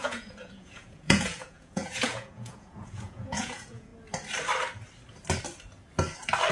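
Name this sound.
spoon and bowl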